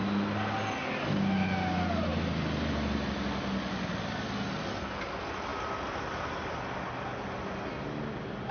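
Diesel semi truck driving past at parade pace, its engine running loudest as it passes and then fading away. Near the end a loud multi-tone air horn blast begins.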